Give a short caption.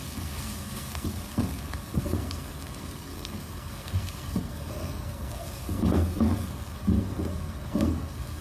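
Chopped onions sizzling in hot mustard oil in a non-stick frying pan, a steady hiss as they begin to brown.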